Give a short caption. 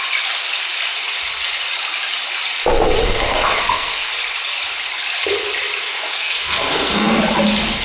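Hot-spring water pouring and splashing into an onsen bath as a steady rush.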